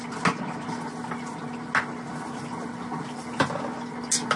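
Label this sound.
hum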